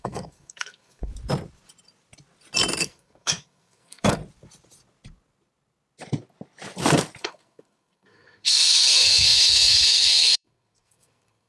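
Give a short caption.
Small metal parts being handled, wiped and set down: scattered clinks, clicks and scrapes.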